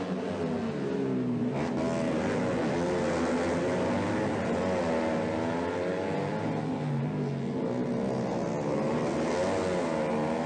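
Racing motorcycle engines revving hard, several at once, their pitch rising and falling as the bikes accelerate out of the corner and pass.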